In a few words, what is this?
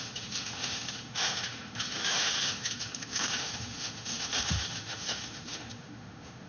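aluminium foil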